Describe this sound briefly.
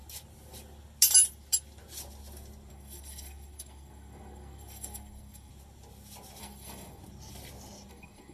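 Hands handling the metal fuel lines and hose clamps give light clicks and rubbing.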